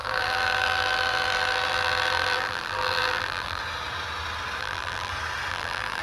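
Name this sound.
model train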